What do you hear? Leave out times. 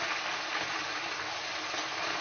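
Hot oil in a frying pan sizzling and crackling steadily as soaked omena, small Lake Victoria sardines, are spooned in to deep fry.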